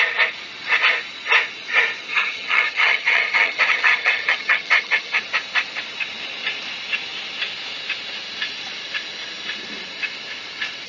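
Bachmann Double Fairlie model locomotive's DCC sound decoder playing steam chuffs through its small onboard speaker. The beat is quick and loud for the first half, then softer and slower, about two chuffs a second.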